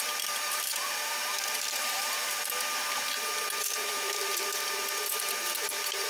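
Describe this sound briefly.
Circuit cards being handled and slid into the metal card cage of an Ampex VR-1200B quad videotape machine: irregular light clicks and knocks over a steady faint hum.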